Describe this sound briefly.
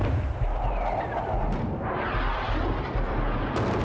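Battle sounds at night: a dense, continuous rumble of explosions.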